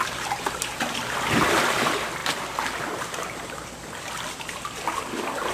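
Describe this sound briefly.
Double-bladed paddle dipping into and splashing pool water as a small cardboard boat is paddled along, the strokes coming irregularly.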